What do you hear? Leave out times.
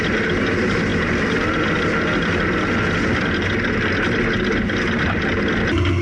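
Off-road buggy engine running while the buggy drives on dirt, a steady drone.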